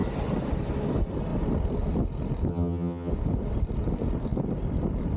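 Wind rushing over the microphone of a bicycle-mounted action camera while riding, a loud, uneven low buffeting.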